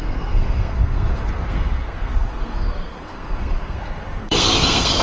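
Outdoor street ambience dominated by a low, uneven rumble, typical of wind buffeting a handheld microphone. About four seconds in it cuts abruptly to a louder, brighter rushing noise.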